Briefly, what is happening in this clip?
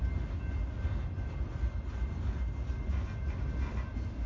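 Long freight train of boxcars and covered hoppers rolling past close by, its wheels on the rails making a steady, unbroken heavy rumble.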